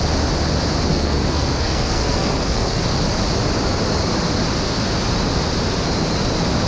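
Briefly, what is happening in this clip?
Piper J-3 Cub's engine and propeller droning steadily in flight, heard under a heavy rush of wind over a wing-strut-mounted microphone. The low engine note eases somewhat late on.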